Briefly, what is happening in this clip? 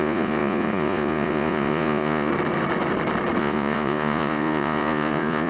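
A vehicle's engine running steadily while driving along a rough dirt track, its pitch rising and falling a little with the throttle.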